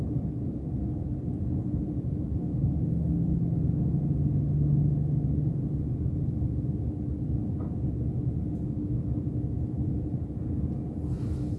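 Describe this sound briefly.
Steady low electrical or mechanical hum of a room.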